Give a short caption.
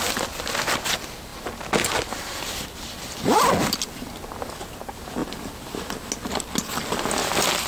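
Scattered rustling, crunching and clicks.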